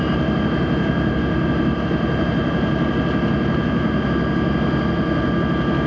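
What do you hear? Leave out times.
Locomotive running along the line, heard from inside its driver's cab: a steady, loud drone with a constant high whine.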